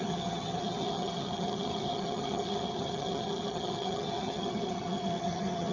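Davey DynaDrive variable-speed, air-cooled booster pump running to supply one open tap: a faint, steady hum from its motor and fan, almost silent.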